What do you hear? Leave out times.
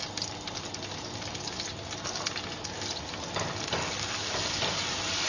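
Butter melting in hot oil in a stainless steel pot, sizzling with a steady fine crackle.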